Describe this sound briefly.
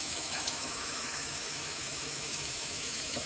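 Cold tap water running steadily into a sink, splashing onto and through a Dyson vacuum filter held under the stream.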